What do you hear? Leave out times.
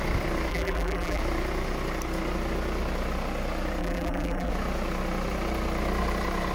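MAN TGA truck's inline-six diesel engine idling steadily, gradually growing louder.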